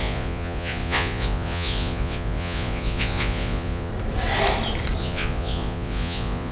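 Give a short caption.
A cat eating from a plastic plate: faint chewing.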